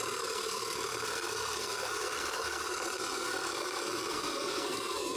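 Sonalika DI 47 RX 4WD tractor's diesel engine running steadily under load as it pulls a tillage implement through the soil.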